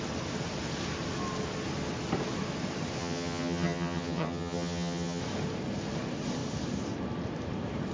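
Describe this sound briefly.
Water jets of an automatic train wash spraying against the side of a slowly passing train: a steady hiss like heavy rain, with occasional sharp clicks.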